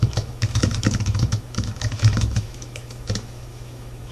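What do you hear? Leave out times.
Computer keyboard being typed on.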